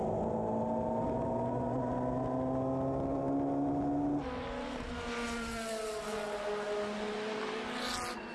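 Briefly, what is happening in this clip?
Racing car engines at high revs. First a prototype's engine heard onboard.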